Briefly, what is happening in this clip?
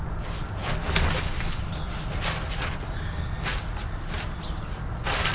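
Pink butcher paper rustling and crinkling as gloved hands fold it tightly around a brisket, in irregular bursts.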